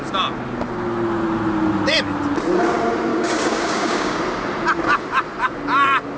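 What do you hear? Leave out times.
Audi R8 V10 Plus's naturally aspirated 5.2-litre V10 engine revving hard from inside the cabin during a tunnel run.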